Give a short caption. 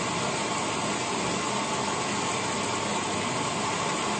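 Late-1970s Maytag A806 top-load washing machine running with a steady, even mechanical whir that does not change.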